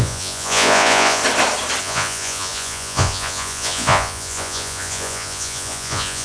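Kitchen tap running water into a bowl of shrimp, loudest in a rush about half a second in, then quieter. Two sharp knocks a little past the middle.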